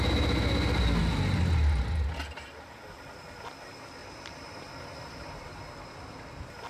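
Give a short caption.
V8 car engine driving a propeller through a reduction gearbox.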